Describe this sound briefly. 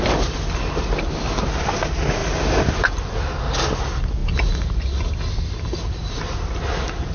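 Close-miked eating of cauliflower cheese soup: spoonfuls taken and chewed, the metal spoon clicking and scraping against the bowl.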